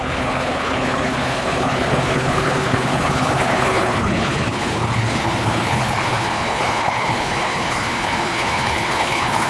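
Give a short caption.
A Class 66 diesel freight locomotive, with its two-stroke V12 engine running, passes at speed without stopping.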